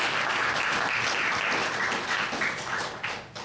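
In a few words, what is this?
audience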